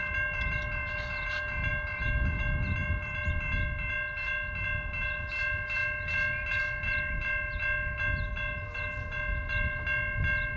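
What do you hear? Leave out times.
Pacific National X class diesel locomotives hauling a loaded grain train, their engines giving a low rumble as they approach.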